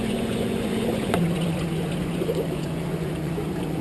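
A boat motor hums steadily. Just over a second in there is a click, and the hum drops to a lower pitch and holds there.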